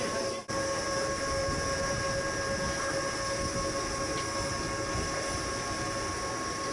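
Steady hum and whine from parked electric trains' onboard equipment, a constant two-note tone over a noisy background. It drops out briefly about half a second in.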